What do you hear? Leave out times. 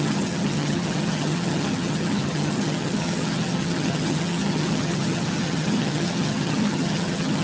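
Steady, unbroken rushing noise, heaviest in the low-middle range, with no change in level or pitch.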